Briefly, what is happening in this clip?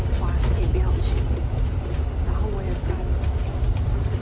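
A bus's engine and road noise, a steady low rumble heard from inside the passenger cabin, under a woman talking.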